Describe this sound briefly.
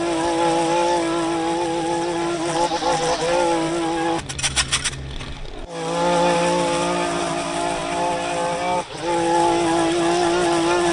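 A small engine, such as a handheld yard power tool, running steadily at high speed with a buzzing drone.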